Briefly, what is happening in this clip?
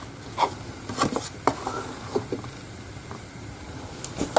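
Folded card stock being opened and handled on a cutting mat: faint scattered paper rustles and light taps.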